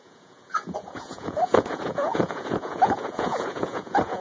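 A pug whining in a string of short high-pitched cries that bend up and down, starting about a second in, mixed with short clicking noises.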